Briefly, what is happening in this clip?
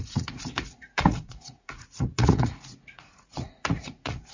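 Hands kneading and squeezing a soft mashed potato and shredded chicken croquette mixture in a plastic bowl: an irregular run of short, soft squelches and pats.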